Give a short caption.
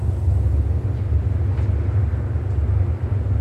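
Steady low rumble of the paint booth's ventilation, with three short hisses of compressed air from a paint spray gun.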